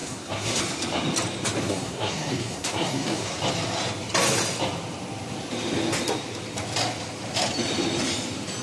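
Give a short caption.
2D CNC wire bending machine at work: its bending head and wire feed running with a constant stream of irregular mechanical clicks, knocks and metallic clinks of steel wire.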